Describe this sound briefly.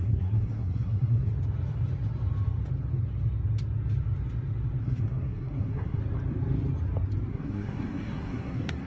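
Steady low rumble of road traffic, with a few light clicks scattered through it.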